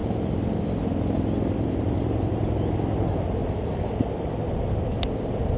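Steady outdoor insect sound around open beehives: a low hum of honeybees under a constant high-pitched insect trill, with one sharp click about four and a half seconds in.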